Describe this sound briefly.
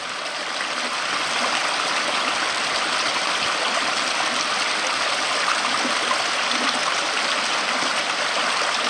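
A stream running.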